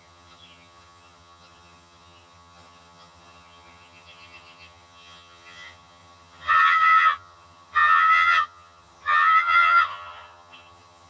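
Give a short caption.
Merriam's wild turkey tom gobbling.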